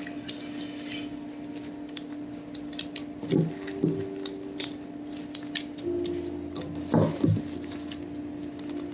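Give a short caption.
Wet grated fresh coconut being mashed by hand onto the frosted sides of a cake, a string of soft, wet squishing and crackling sounds.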